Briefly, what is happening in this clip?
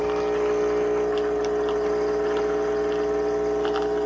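De'Longhi Nespresso Lattissima Plus espresso machine's vibration pump running steadily as it brews a Lungo shot through a capsule: a kind of loud, even hum, with the coffee streaming into a glass cup.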